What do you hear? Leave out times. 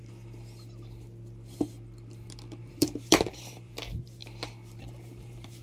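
Tools and a model locomotive being handled and set down on a workbench mat: scattered sharp clicks and knocks.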